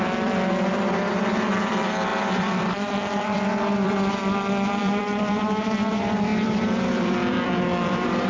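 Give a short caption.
A racing car's engine heard from inside the cabin, held at high revs with its pitch creeping slowly upward.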